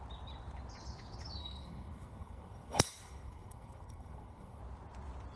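A single sharp crack of a golf club head striking the ball off the tee, about two and a half seconds in. Birds chirp faintly before and after it.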